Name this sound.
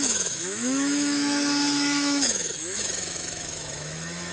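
snowmobile engine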